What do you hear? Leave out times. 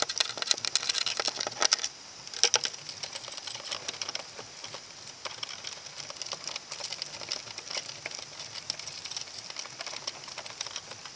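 Underwater crackling and clicking inside a wire crab pot.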